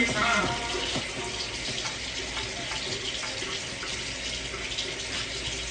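Tap water running steadily from a faucet into a sink.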